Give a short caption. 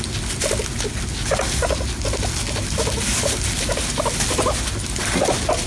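Guinea pig eating banana held in a hand.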